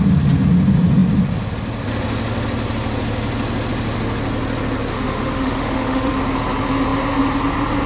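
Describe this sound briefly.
KME fire engine's diesel engine idling steadily.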